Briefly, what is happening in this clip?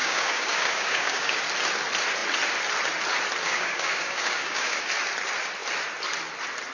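Large audience applauding.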